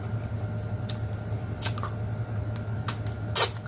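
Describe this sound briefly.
Close-up mouth sounds of a person eating boiled pig feet: wet smacks and sharp clicks of lips and tongue while chewing and sucking the meat off the bone.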